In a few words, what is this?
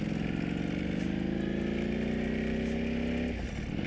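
motorcycle engine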